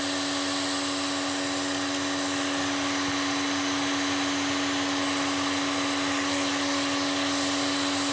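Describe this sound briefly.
Small electric motor of a homemade vacuum-forming rig running with a steady, unchanging whine.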